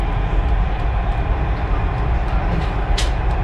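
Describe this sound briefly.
Dubai Metro train running at speed, heard from inside the carriage: a steady rumble and rush of the car on its track.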